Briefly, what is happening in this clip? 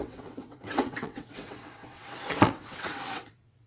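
Cardboard figure box being opened by hand: packaging rustling and scraping, with a few sharp snaps.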